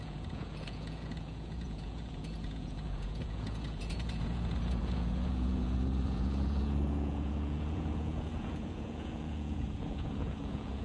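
Vehicle engine running while driving. Its pitch climbs for a few seconds midway as it speeds up, then holds steady.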